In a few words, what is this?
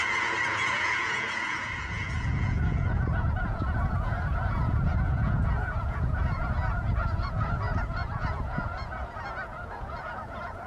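geese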